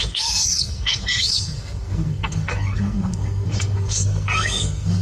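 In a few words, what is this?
baby monkey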